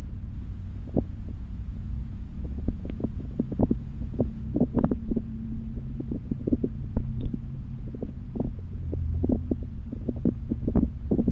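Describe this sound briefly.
Muffled underwater stream sound picked up by a cheap camera in a waterproof housing.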